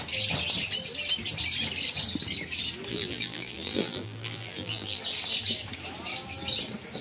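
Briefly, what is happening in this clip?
Many small birds chirping and chattering at once, a dense continuous twittering.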